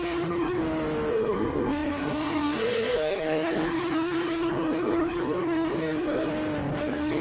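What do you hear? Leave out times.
F1000 formula car's 1000 cc Suzuki motorcycle engine, heard close from the cockpit at racing speed. It is held high in the rev range, and its note breaks briefly at each quick gear change, several times, before climbing again.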